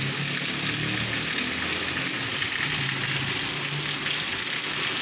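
Heavy rain hissing steadily on a wet paved street, with water pouring down and splashing onto the pavement. A faint low hum fades in and out underneath.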